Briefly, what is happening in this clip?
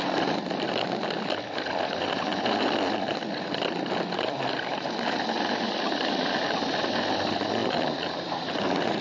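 Battery-powered Plarail toy train (Thomas) running along plastic track, its small motor and gearbox whirring steadily while the wheels rattle over the track with scattered clicks.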